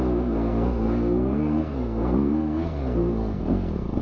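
Dirt bike engine revving under load on a steep rocky climb, its pitch rising and falling again and again as the throttle opens and closes, and dropping away near the end.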